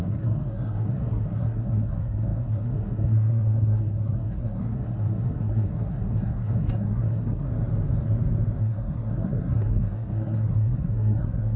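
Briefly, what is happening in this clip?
Airbus A380 cabin noise at a window seat over the wing during the climb after takeoff: a steady low rumble from the Rolls-Royce Trent 900 engines and the airflow, with a few faint clicks from the cabin.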